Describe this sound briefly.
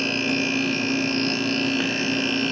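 Salvaged 1970s refrigerator compressor running with a steady hum, getting a little louder as it pumps a high-pressure hydraulic hose up toward 500 psi.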